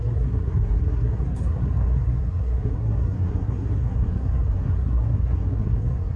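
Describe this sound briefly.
Steady low rumble of road and engine noise heard inside the cabin of a car moving along a highway.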